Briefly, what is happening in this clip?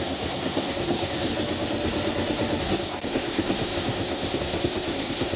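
Automatic wall-painting machine running, its compressor-fed spray gun working.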